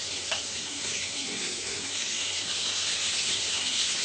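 Steady kitchen hiss made of fish frying in hot oil with spattering, a tap running at the sink, and a range hood fan running over the stove, under a low steady hum.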